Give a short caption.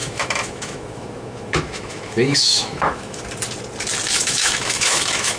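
A cardboard hobby box of trading cards being torn open and its foil card packs taken out and handled.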